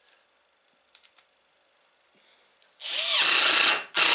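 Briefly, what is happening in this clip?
Cordless impact driver driving a lag screw into a wooden block. The motor spins up and, under load.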